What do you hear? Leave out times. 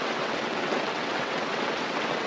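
Heavy rain beating steadily on a tent's fabric roof, a dense, even hiss.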